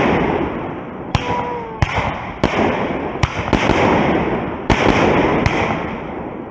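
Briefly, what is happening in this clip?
Fireworks going off in quick succession.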